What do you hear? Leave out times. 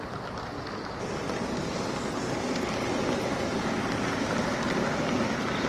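O scale model trains rolling along the track: a steady rumble of wheels and motors.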